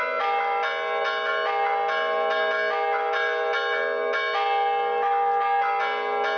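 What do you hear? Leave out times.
Several church bells chimed by one ringer working ropes with both hands and feet, keeping up a fast, continuous rhythmic peal of overlapping strikes on several pitches.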